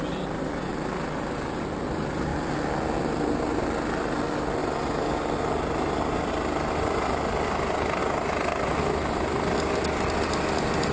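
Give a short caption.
U.S. Army UH-72 Lakota twin-turbine helicopter approaching.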